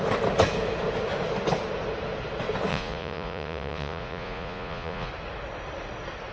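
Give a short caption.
Royal Hudson 2860 steam excursion train rolling past, its wheels clicking over the rail joints.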